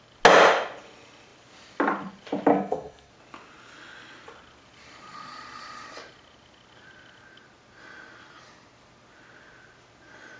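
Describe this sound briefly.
A hammer blow on a center punch enlarging a prick-punch mark in a metal block before drilling: a light tap.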